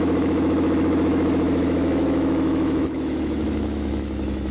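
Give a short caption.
Straight-piped Ford Taurus exhaust.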